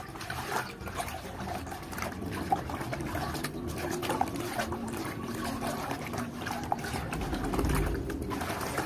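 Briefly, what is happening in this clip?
Water sloshing and swishing in a plastic basin as a rubber-gloved hand stirs tunjung (iron sulfate) powder into mordant water to dissolve it, in irregular strokes.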